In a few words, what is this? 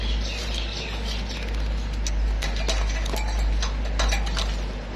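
parakeet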